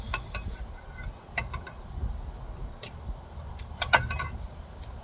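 Spoon clinking against a cereal bowl: a handful of scattered sharp clicks, the loudest a quick double clink about three and a half seconds in, over a low background rumble.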